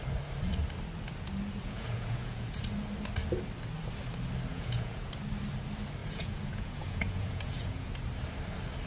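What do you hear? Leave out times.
Metal-tipped knitting needles clicking and tapping faintly as knit stitches are worked one after another, over a low steady hum.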